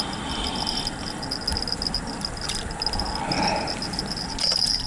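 Crickets chirring steadily in a high, continuous trill, with a few sharp clicks near the end.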